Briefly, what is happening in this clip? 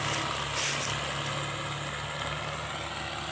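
Diesel tractor engines, a Swaraj 855 and a Mahindra Arjun 605 hitched in tandem, running steadily under load as they haul a heavily loaded sugarcane trailer across a harvested field.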